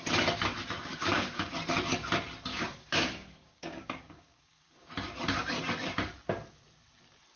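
A spoon stirring a pan of cooking ratatouille, scraping and clicking against the pan over a light sizzle. It comes in two bouts, with a sharp knock about two and a half seconds in.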